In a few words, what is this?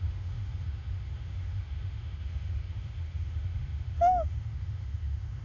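animal call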